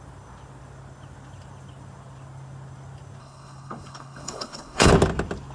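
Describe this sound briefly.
Steel cab door of a 1996 Ford F-350 pickup swung shut: a few faint clicks as it moves.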